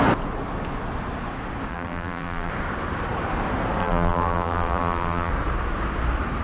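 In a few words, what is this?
traffic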